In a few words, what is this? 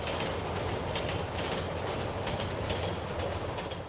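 train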